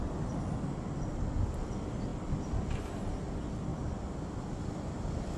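Steady outdoor background rumble of distant vehicles, with wind on the microphone and a faint click about two and a half seconds in.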